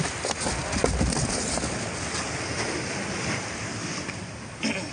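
Sea surf washing against a rocky shore, with wind buffeting the microphone and a few short knocks in the first second or so.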